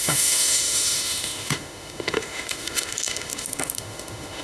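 Packing tape being picked at and peeled off a cardboard box by hand: a drawn-out tearing hiss for about a second and a half, a sharp snap, then a scatter of small clicks and crinkles.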